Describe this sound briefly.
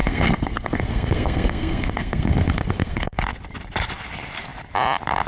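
Wind buffeting the camera microphone, with a rapid run of clicks and knocks. After a sudden drop in level come two short, rough scraping bursts as a tool works broken ice in a hole cut through a frozen lake.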